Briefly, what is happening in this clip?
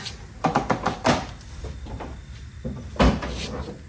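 A Jeep Grand Cherokee hood being taken off.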